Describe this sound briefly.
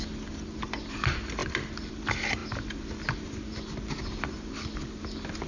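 Small clicks and taps from fingers handling a 1950s Kodak Pony 135 Model B camera and turning its lens barrel, with a few sharper clicks.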